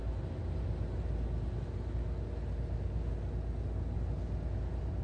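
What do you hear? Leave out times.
Ferry running at cruising speed: a steady low engine drone with a faint even hum above it, over the rush of water along the hull.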